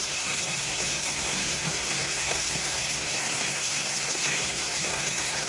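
Pumped water gushing steadily out of PVC pipework into an aquaponics fish tank, with a low steady hum underneath.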